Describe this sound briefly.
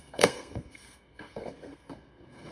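Cardboard box being opened by hand: irregular scraping, rubbing and tapping of the cardboard flaps.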